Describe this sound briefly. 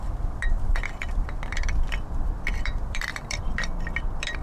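Scattered metal clicks and clinks as a disc brake caliper on its steel mounting bracket is handled and offered up to a rear brake rotor.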